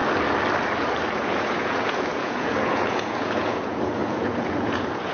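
Chicken and broccoli stir-frying in a granite-coated wok, sizzling steadily, with light scrapes and taps of a slotted spatula as the food is tossed.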